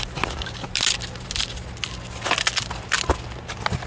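Scattered sharp clicks and crackles from a cured epoxy-resin and cloth composite shell being flexed and pried off its taped mold by hand. The loudest crack comes about a second in and a quick cluster follows near the middle.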